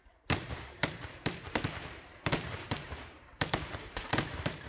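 Vedikkettu fireworks: aerial shells bursting one after another in a rapid run of sharp, loud bangs, often two or three a second, each trailing off, after a brief lull at the start.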